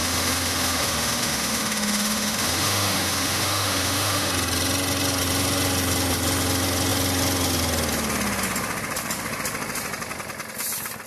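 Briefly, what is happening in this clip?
Push mower's single-cylinder engine running on brake parts cleaner sprayed into its carburetor.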